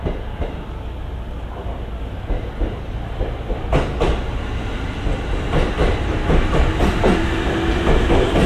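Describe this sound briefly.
E257 series electric train passing close by along a station platform.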